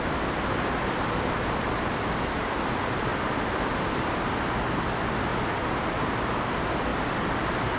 古寧頭戰史館, Jinning Township - In the woods
Birds singing, Wind, In the woods
Zoom H2n MS+XY
3 November 2014, 08:28